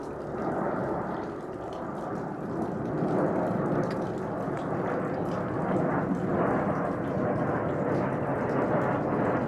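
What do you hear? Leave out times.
Boeing 737 jet engines roaring as the airliner passes overhead.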